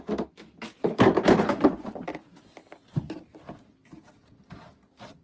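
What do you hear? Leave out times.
Hard plastic knocking, tapping and scraping as the motor-head lid and drum of a Ridgid HD0600 6-gallon wet/dry vacuum are handled and fitted back together.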